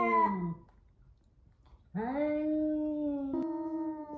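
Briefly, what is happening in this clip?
Domestic cats yowling in a standoff.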